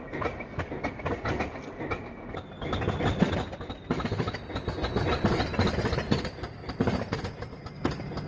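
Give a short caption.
Several British Rail Class 20 diesel-electric locomotives running, their English Electric diesel engines making a rough, clattering note with a faint whistle that slowly rises in pitch.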